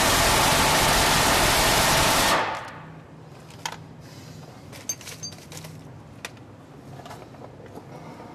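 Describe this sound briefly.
Cordless impact driver hammering in three long bursts.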